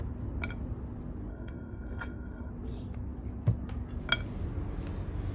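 Ripe apricots being split open by hand and their pits pulled out: soft handling sounds with a few light clicks, the sharpest a short clink about four seconds in.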